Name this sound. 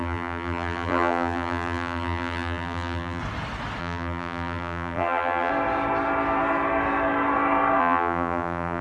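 train horn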